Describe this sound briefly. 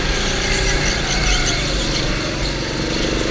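Go-kart motor heard from the driver's seat, its pitch repeatedly dropping as the kart slows into corners and rising again as it accelerates out.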